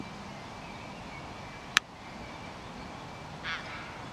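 Steady open-air background noise at a cricket ground, with a single sharp crack about two seconds in and a short rasping call near the end.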